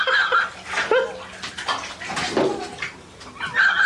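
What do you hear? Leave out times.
Bathwater splashing as a cat thrashes in a filled bathtub.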